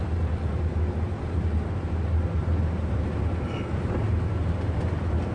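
Airbus A330-300 rolling along a runway, heard inside the cockpit: a steady low rumble of engines and runway noise.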